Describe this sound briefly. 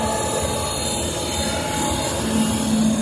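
A motor engine running steadily, a low drone under a wash of rushing noise.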